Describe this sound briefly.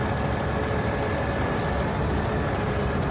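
Heavy diesel machinery running steadily, the engines of a boom crane truck and a compact track loader, giving an even low rumble with no revving.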